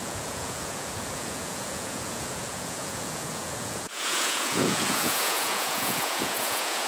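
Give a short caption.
Steady rushing of a muddy river in flood, running high over its banks.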